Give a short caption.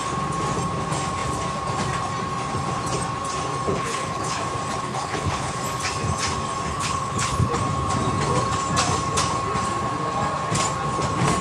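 Trains running on the rails, heard from aboard a moving EMU local train: a steady rumble with irregular clicks of wheels over rail joints and a steady high whine throughout.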